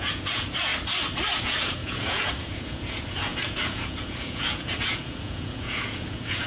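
A squeeze bottle of white craft glue being squeezed as glue is laid on cardstock: a quick run of short hissy squirts, several a second, in three bunches.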